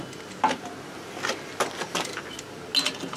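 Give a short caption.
Irregular metallic clicks and knocks from a ratchet wrench and the engine being handled on the workbench as the cylinder-head nuts of a Motobécane AV89 moped engine are worked loose.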